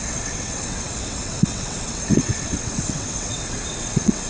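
Steady high-pitched chorus of night insects, with a few short low thumps: a sharp one about one and a half seconds in, and softer ones later.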